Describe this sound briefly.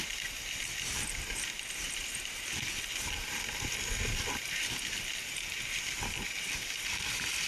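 Dog sled gliding over packed snow: a steady hiss from the runners, with irregular knocks and bumps as the sled rides over the trail.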